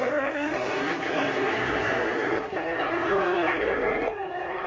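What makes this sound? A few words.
motorcycle engine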